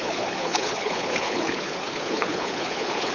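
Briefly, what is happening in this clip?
Steady rush of the Kenai River's fast current, with a few sharp clicks.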